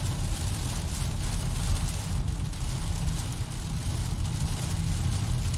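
Heavy rain hitting a moving car's windshield and roof, heard from inside the cabin, over a steady low rumble of road and tyre noise on the wet road.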